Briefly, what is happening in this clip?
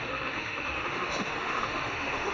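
Axial SCX10 II scale RC crawler driving over loose rock: its brushed electric motor and gear drivetrain whir steadily while the tyres grind on gravel, with a few small knocks.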